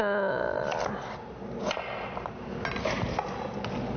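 Chef's knife slicing carrots on a wooden cutting board: a scattered, irregular series of sharp knocks as the blade hits the board.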